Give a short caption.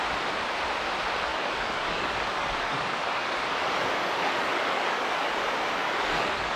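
Heavy tropical rain pouring down on the rainforest canopy and undergrowth: a loud, steady hiss of rain on leaves with no let-up.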